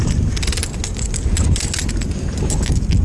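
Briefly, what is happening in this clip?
A hooked fish splashing at the surface and being swung aboard, with quick clicking and rattling from the spinning reel and popping-cork rig, over a steady rumble of wind on the microphone.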